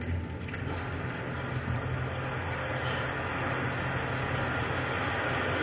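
A steady hissing noise that starts abruptly and grows brighter about three seconds in, over a low steady hum.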